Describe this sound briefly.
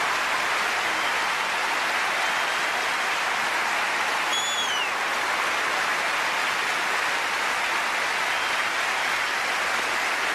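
A large theatre audience applauding steadily, a standing ovation, the clapping dense and even throughout.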